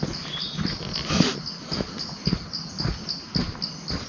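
Insects chirping in a steady high pulsing rhythm, about three or four pulses a second, over footsteps on a brick path. A short, louder noise comes about one and a half seconds in.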